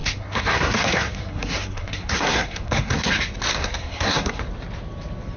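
Plastic blister packs of fishing lures crinkling and clattering against each other and the cardboard as a hand rummages through a box of them, in irregular bursts.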